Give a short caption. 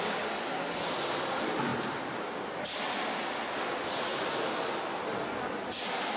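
Steady loud machinery noise of a transformer radiator panel press line.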